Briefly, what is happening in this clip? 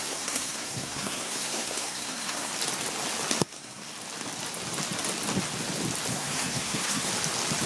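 Hailstorm: a dense, steady hiss of small hailstones pattering on paving, gravel and grass.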